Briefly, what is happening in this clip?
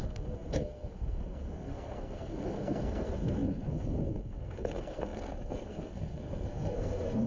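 Wind buffeting the microphone while riding a Super 73 electric bike: a loud, steady low rumble.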